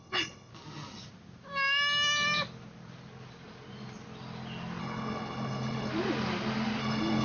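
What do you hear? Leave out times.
Domestic cat meowing: a couple of short cries.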